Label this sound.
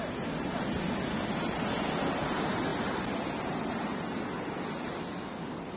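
ocean waves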